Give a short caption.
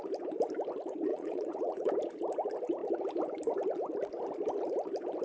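Aquarium water bubbling steadily: a dense, unbroken stream of small bubbles popping and gurgling.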